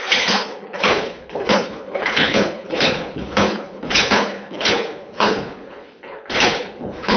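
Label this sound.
knocks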